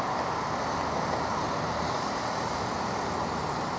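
Steady motor vehicle and road traffic noise, an even rumble that holds level without change.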